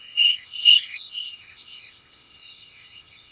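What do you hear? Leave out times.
Common nightingale singing.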